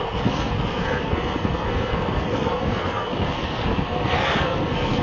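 Steady wind buffeting on a bicycle-mounted camera's microphone while riding a road bike, mixed with tyre noise on asphalt.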